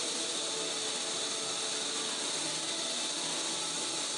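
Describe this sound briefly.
TIG welding arc hissing steadily as filler rod is fed into a grille seam.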